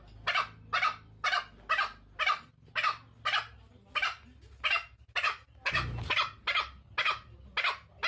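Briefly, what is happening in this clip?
Green junglefowl calling.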